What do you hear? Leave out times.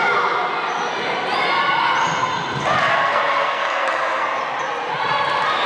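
Volleyball rally on a gym court: players shouting and calling, the ball being hit, and short high squeaks of shoes on the hardwood floor.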